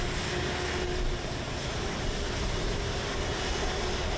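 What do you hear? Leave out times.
Steady jet aircraft noise across an airport apron: a broad rumble with a constant whining tone over it.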